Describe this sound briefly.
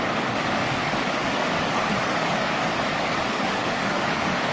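Shallow river water running over rocks in light rapids, a steady rush of water.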